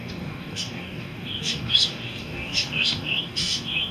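A bird chirping: a quick, irregular run of short high chirps that starts about a second in and gets busier toward the end.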